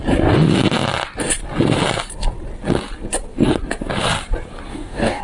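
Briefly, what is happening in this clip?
Close-miked chewing and crunching of crumbly, frosty ice: a rapid series of sharp crackles as the ice breaks between the teeth.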